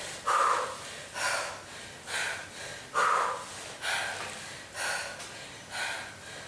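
A woman breathing hard under exertion while doing weighted hip thrusts: short, forceful breaths about once a second, a few louder than the rest.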